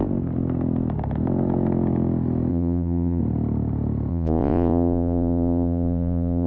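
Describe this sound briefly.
2017 KTM 690 Duke's single-cylinder engine running through an Akrapovič exhaust with a GPR decat pipe while riding, its pitch falling and rising with the throttle.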